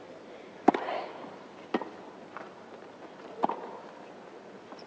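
Tennis ball struck back and forth by rackets in a baseline rally: three sharp pops about a second apart, with fainter knocks between them.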